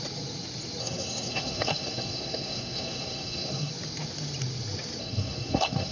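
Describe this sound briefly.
Brass gas torch burning with a steady hiss while glass is worked in its flame.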